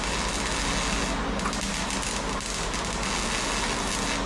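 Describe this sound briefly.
MIG welder crackling as a bead is run along a car's rocker panel seam, with a few brief breaks where the trigger is let off. A steady low hum runs underneath.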